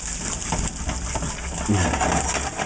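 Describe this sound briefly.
Eggs frying in hot oil in a nonstick skillet: a steady sizzle full of small crackles and pops, with light scrapes of a plastic spatula working under the eggs, which are sticking a little.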